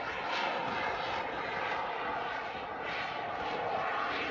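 Small aerobatic propeller plane's engine running steadily as it climbs vertically, heard from the ground.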